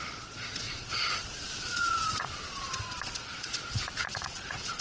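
Handling of a cast net full of mullet: scattered light taps, rustles and slaps from the net and the fish. A thin whistle glides down in pitch about one and a half seconds in.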